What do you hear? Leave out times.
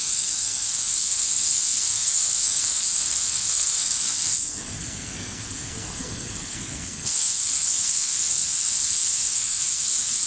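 Air spray guns of an automatic eyeglass-frame spray-painting machine hissing steadily as they atomize paint onto the frames.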